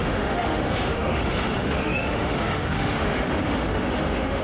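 Freight train of Sfhimmns sliding-tarpaulin bogie wagons rolling slowly past at close range, wheels rumbling steadily and knocking over the rail joints. A few faint, short wheel squeals.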